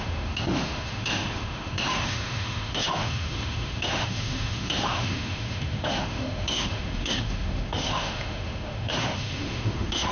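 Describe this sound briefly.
Stir-frying in a stainless steel wok.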